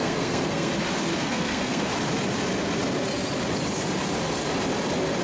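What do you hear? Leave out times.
Mixed freight train rolling past: a steady loud rumble and clatter of steel wheels on the rail as tank cars, covered hoppers and autoracks go by.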